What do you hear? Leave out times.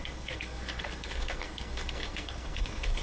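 Typing on a computer keyboard: quick, irregular runs of key clicks as a username and password are entered.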